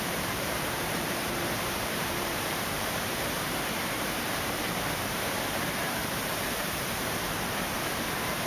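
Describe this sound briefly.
FlowRider sheet-wave machine running: a steady rush of pumped water pouring up the padded ramp.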